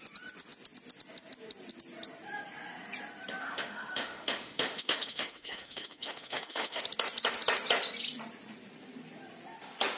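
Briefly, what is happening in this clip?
King Konin songbird singing in bursts of very high, rapid trilling and chattering notes, about half a dozen phrases with short pauses between.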